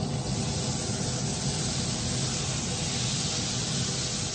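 Butter sizzling and hissing as it is poured onto a hot cast-iron griddle at about 400°F, with a steady low hum underneath.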